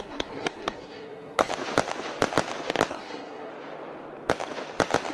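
Royal Fireworks 'Sunshine in Darkness' (RFC 1481) firework firing a series of shots that burst in the air. Sharp bangs come in three clusters, with a steady hiss beneath.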